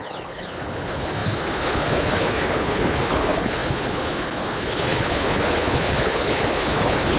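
Strong wind rushing over the microphone, rising about one and a half seconds in and then holding steady. A quick run of high, falling chirps fades out about half a second in, and faint high calls sound now and then.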